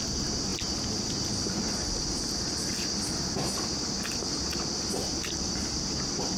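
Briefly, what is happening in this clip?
Insects chirring in a steady, unbroken high drone. Over it come faint, scattered clicks and smacks of rice being eaten by hand.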